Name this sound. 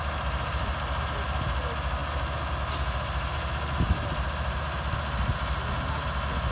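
engine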